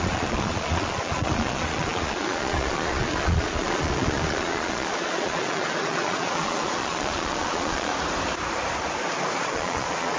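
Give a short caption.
Stream water running steadily over rocks.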